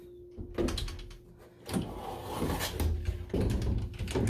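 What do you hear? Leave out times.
A closet door being handled and opened.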